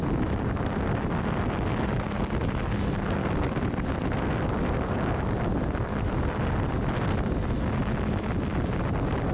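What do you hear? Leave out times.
Wind rushing hard over the microphone of a sport motorcycle riding at road speed, with the engine's steady hum underneath.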